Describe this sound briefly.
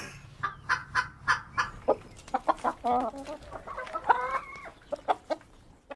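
Chickens clucking in short, quick repeated calls.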